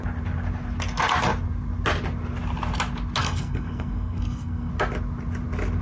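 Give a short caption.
Gateron Brown mechanical key switches being pressed into the hot-swap plate of a Womier K87 keyboard: irregular sharp plastic clicks and snaps, two of them much louder, between stretches of soft handling and rubbing noise.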